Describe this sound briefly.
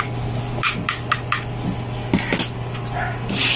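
Small hard-plastic toy accessories (bangles, toy hair dryers, a nail-shaped ring) clicking and tapping against each other as they are handled.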